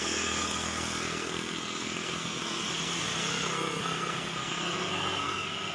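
Motorcycle engine running steadily at cruising speed, heard from the rider's seat, with wind rushing over the microphone.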